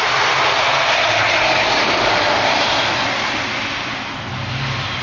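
A vehicle passing on the road, its tyre and engine noise swelling and then fading away over about four seconds, with a low hum near the end.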